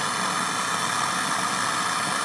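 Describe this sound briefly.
Handheld butane gas torch burning with a steady rushing hiss as it brazes a copper filter drier into a refrigerator's refrigerant line.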